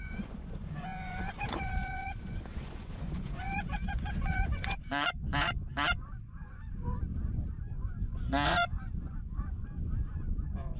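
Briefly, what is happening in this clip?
Geese honking as a flock comes in.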